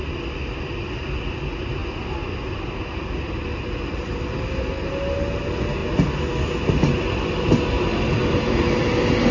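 Avanti West Coast Class 390 Pendolino electric train moving past, its rumble growing louder as it nears, with a few sharp clicks from the wheels from about six seconds in.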